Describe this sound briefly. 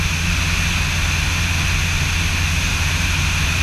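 Steady drone of a light aircraft's piston engine and propeller, heard from on board in flight, with a deep, even hum under a higher steady whine.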